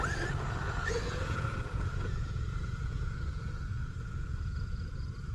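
Traxxas Unlimited Desert Racer RC truck's brushless electric motor kicking in with a sudden burst of noise, then holding a steady high whine that slowly fades, over a steady low rumble.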